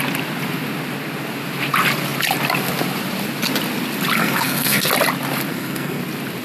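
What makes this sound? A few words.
water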